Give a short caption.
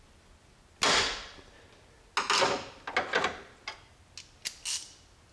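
Hand tools and loose metal parts knocking and clinking under the hood as a small bolt is undone and set aside: a series of sharp, irregular knocks and rattles.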